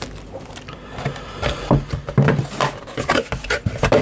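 Irregular rustling and light knocks of clear plastic parts bags being handled on a cutting mat, with a cardboard model-kit box being picked up near the end.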